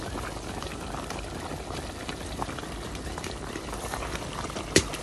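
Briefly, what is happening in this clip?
Goat meat pieces boiling in liquid in a large aluminium wok, a steady bubbling.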